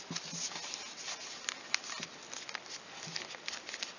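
Hands working a flexible black sheathing tube along a bundle of wires: close rubbing and rustling with many small scattered clicks.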